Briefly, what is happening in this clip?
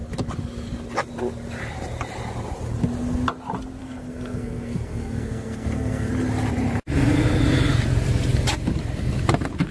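Clunks, knocks and clatter of tools and gear being handled and lifted out of a car's boot and cabin, over a steady low mechanical hum.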